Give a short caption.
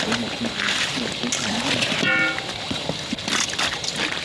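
Broken ice chunks and slush splashing and knocking in a hole cut through lake ice as it is worked by hand, in a string of short irregular bursts, with faint murmured voices.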